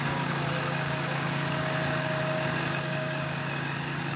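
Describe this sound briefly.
An engine running at a steady idle, with a faint whine over it.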